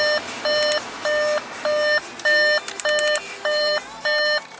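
2013 Audi Q5's interior warning chime beeping over and over at an even pace, a little under two beeps a second, each beep a short steady tone.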